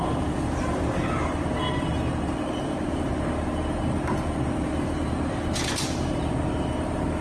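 Steady machine hum with a few sharp metallic clicks as fittings are fastened onto a piezo diesel injector on an injector test bench. The loudest clicks come in a quick cluster about five and a half seconds in.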